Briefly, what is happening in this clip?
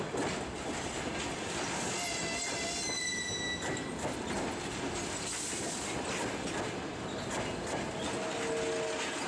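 Passenger coaches of a departing express train rolling past, their wheels clattering steadily over the rail joints.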